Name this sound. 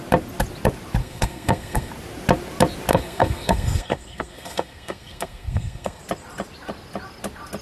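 knife chopping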